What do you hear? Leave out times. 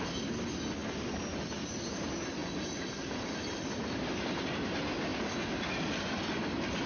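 Freight train of boxcars and covered hopper cars rolling past at steady speed: a loud, even rolling noise with irregular wheel clicks over the rail joints.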